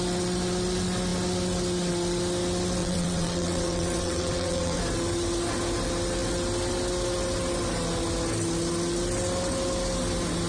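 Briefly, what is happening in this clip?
Fortschritt E-281 self-propelled forage harvester running under load while chopping standing maize, heard from inside its cab. The engine and chopping gear make a steady drone with a whine that wavers slightly in pitch, over a constant hiss.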